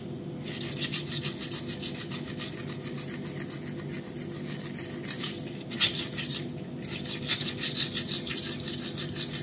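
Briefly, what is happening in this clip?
Sharpening on a wet Japanese Honyama natural whetstone of 5000 grit.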